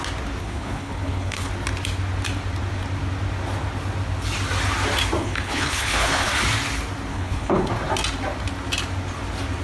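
Small plastic clicks and handling noises as a Nokia phone's back cover is pried off and its battery pulled out, with a louder knock about three-quarters of the way in. A steady low hum lies underneath.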